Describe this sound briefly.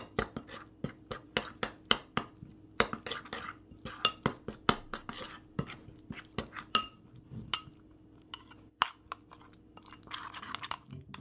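A metal spoon clinks and scrapes rapidly against a ceramic bowl as a thick pepper-paste sauce is stirred.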